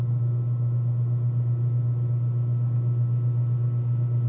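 Metal lathe running with its chuck spinning freely and no cut yet taken, a steady low hum with a fast, even flutter in loudness.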